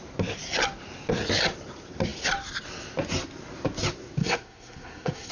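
Steel drywall knife scraping and spreading Sheetrock 45 setting-type joint compound over a drywall patch, in quick short strokes about two a second. This is a thin skim coat being feathered to leave a smooth surface.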